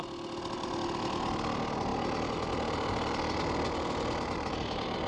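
KTM enduro dirt bike engine idling steadily.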